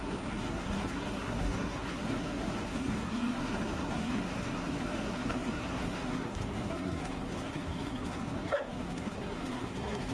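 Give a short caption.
A bus on the move: steady engine and road noise.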